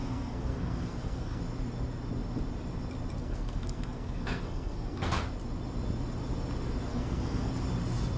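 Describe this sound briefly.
Steady low mechanical hum of commercial kitchen equipment, with occasional short clicks and taps as plastic sauce cups and a foam takeout box are handled.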